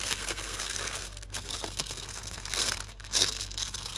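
Clear plastic bags crinkling and rustling as a bagged squishy toy is picked up and handled among other bagged toys in a cardboard box.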